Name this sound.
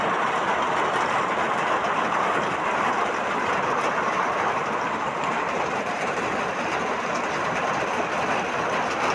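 rain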